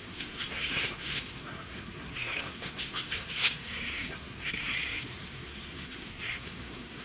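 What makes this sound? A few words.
bird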